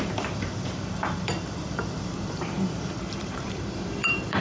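A metal spoon clinking against a glass bowl while stirring cornflour and water into a slurry: scattered light clinks, some ringing briefly, with the two loudest close together near the end.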